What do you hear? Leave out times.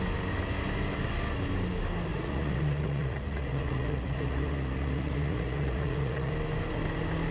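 Race car engine running hard on a paved oval, heard onboard with wind noise on the microphone.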